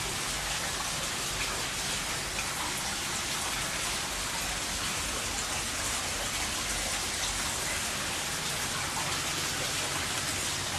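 Hot-spring water pouring steadily into an open-air rock bath, a continuous splashing rush.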